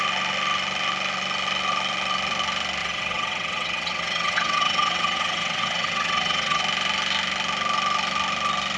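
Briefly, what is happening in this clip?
Oral-B electric toothbrush running in the mouth, a steady high motor hum with a slight fluttering texture as it brushes the teeth.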